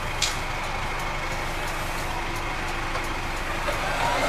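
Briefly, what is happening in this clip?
Gazelle Next minibus engine idling, a steady low hum heard from inside the passenger cabin.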